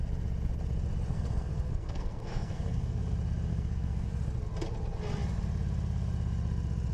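Victory motorcycle's V-twin engine running steadily under way, with a dense, evenly pulsing low exhaust note and wind noise over it.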